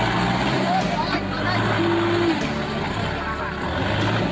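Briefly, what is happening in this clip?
Farm tractor engine running hard under load, its pitch rising and falling as the rear wheels spin and churn in deep paddy mud, with people calling out over it.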